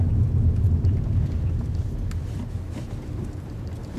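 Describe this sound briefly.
Hyundai i20 coupé heard from inside the cabin while driving: a low, steady rumble of the 1.0-litre turbocharged three-cylinder engine and the tyres.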